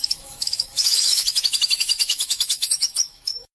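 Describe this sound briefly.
Recorded high-pitched, rapidly pulsing animal trill played as masteran, a tutor sound for training white-rumped shama to sing.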